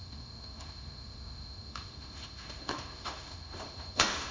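Badminton rally on a concrete court: rackets hitting the shuttlecock a few times, then a loud, sharp crack of a jump smash about four seconds in, with players' footsteps on the court. A steady high chirring of insects runs underneath.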